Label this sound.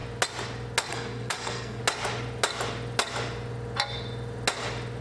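hammer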